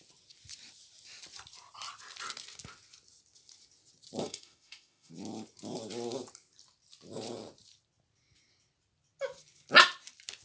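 A Scottish terrier and a German shepherd play-fighting: scuffling at first, then a short bark, growling in the middle, and one loud, sharp bark near the end.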